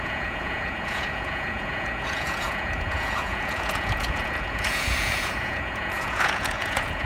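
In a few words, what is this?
toy excavator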